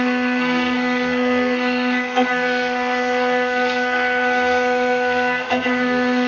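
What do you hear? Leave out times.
CNC router spindle running with a steady whine as its bit carves a wooden baluster turning on the machine's rotary axis.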